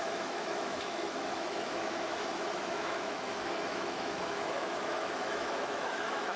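Steady city street noise: traffic with a continuous engine hum, unchanging throughout.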